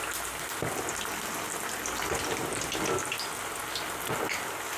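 Battered tempura vegetables deep-frying in hot oil in a wok: a steady, faint sizzle with scattered crackles and clicks.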